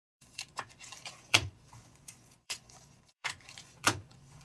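Trading cards and clear plastic sleeves or top loaders being handled on a table: a run of light clicks and taps, with two sharper knocks about one and a half and four seconds in.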